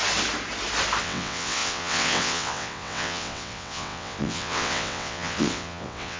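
Scissors snipping dry hair and a comb working through it during a dry trim: irregular crisp snips and rustles, with a few soft low knocks.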